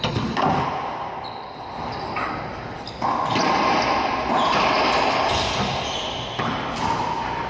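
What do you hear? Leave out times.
Racquetball rally in an enclosed court: about eight sharp cracks of the ball off racquets and walls, each echoing in the bare room, with short high sneaker squeaks on the hardwood floor in between.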